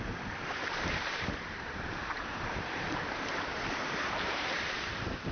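Wind buffeting the microphone, over small waves breaking and washing through shallow sea water.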